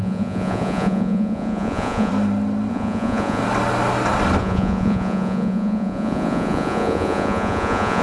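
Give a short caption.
BMW 325i's 2.5-litre straight-six engine at full throttle inside the stripped cabin.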